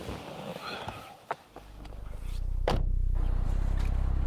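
Car door opened and slammed shut, one sharp bang about three seconds in. Under it a steady low hum fades up from about two seconds in.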